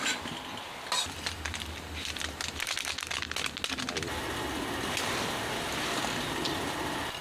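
Metal and ceramic cups clinking and tapping as they are handled, then a steady hiss of water being poured into a stainless steel cup over a tea bag.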